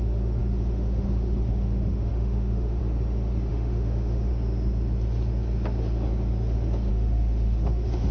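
Backhoe's diesel engine running at a steady pitch while its hydraulic boom lowers the bucket into the trench, with a couple of faint knocks near the end.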